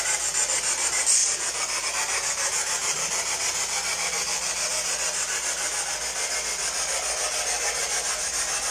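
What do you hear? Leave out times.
Steady hiss of background noise.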